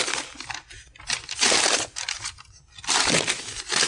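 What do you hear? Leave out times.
A stack of paper banknotes being riffled and counted by hand: a crisp crackling rustle in quick flurries.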